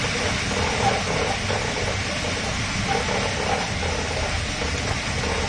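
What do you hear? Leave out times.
Pit bull-type dog running in a harness on a dog exercise mill: a steady rolling clatter from the mill, with the dog panting hard.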